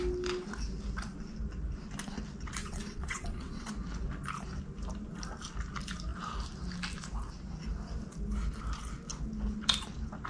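Close-up chewing of a Pizza Hut Melt's toasted, folded crust: bites and steady crunchy, crackling chewing, with a brief steady hum right at the start.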